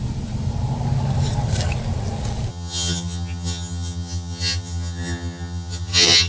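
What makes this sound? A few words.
sneeze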